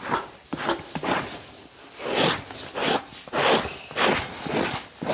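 Two-handled fleshing knife scraping down an elk hide stretched over a wooden beam, in repeated scraping strokes about two a second. The strokes clear dirt from the hide before tanning.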